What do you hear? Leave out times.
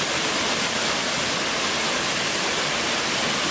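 Steady rush of river water over falls, a dense, even hiss.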